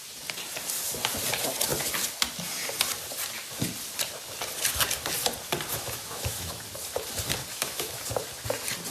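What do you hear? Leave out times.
Puppies scrabbling at, chewing and rustling a cardboard box they are playing in.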